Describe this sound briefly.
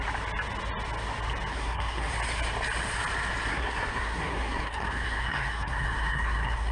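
Steady low rumble of wind on the microphone over faint outdoor background noise.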